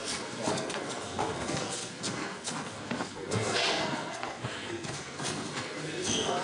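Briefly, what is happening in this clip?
Two men grappling barehanded on floor mats: repeated thuds, stamps and scuffs of feet and bodies colliding, with voices in a large hall.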